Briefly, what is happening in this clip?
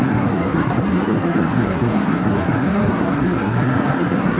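A car running, heard from inside the cabin.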